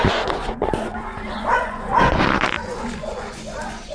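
Dogs barking in short bursts, the loudest a little past the middle.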